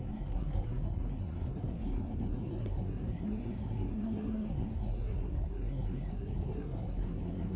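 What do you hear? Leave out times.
Cabin noise inside a moving KMB double-decker bus.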